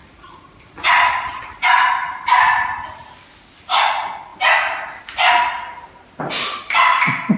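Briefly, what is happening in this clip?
Doberman Pinscher puppy barking: about a dozen short barks in runs of two or three.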